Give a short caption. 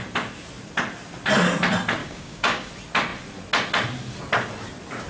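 Chalk tapping and scraping on a blackboard while writing by hand.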